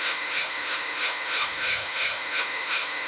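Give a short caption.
Vacuum-driven air-turbine rotary tool whining at high pitch as its carbide burr grinds a stainless steel bar. The pitch dips again and again as the burr bites under load.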